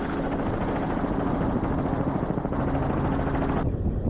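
Helicopter in flight heard from on board: steady, loud rotor and engine noise with a rushing hiss. Near the end the hiss drops away abruptly, leaving the lower rotor noise.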